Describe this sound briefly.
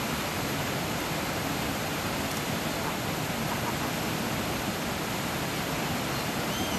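Steady rush of a low river waterfall and rapids.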